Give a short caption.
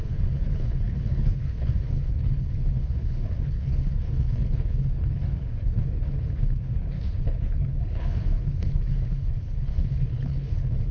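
Steady low rumble of wind on the microphone and tyre noise from a moving bicycle in a tunnel.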